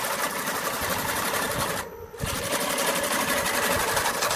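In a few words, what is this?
wood lathe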